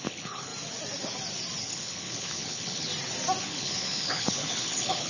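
Outdoor ambience: a steady hiss with two short, high-pitched bird chirps, one about one and a half seconds in and one near the end, and a few faint clicks.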